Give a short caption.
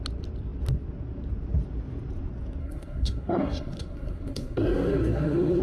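Handling noise of an Apple Watch and its bands: scattered small clicks and scrapes of plastic and metal as a band is slid out of the watch and a steel Milanese-loop mesh band is fitted in its place.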